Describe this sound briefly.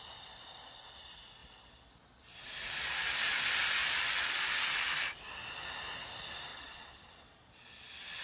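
Hissing in a repeating cycle.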